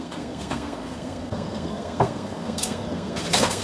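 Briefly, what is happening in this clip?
Kitchen work at a steel counter: a few knocks and short rustles of paper and meat being handled, over a steady low hum of kitchen machinery.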